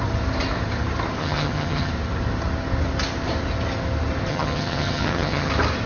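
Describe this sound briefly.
Volvo high-reach demolition excavator's diesel engine running steadily with a hydraulic drone, while its crusher jaws knock and clatter through concrete rubble.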